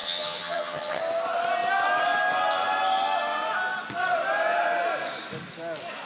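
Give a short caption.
Echoing gym sounds of a volleyball game: the ball being struck and bouncing on the court in short knocks, with players and spectators shouting and talking.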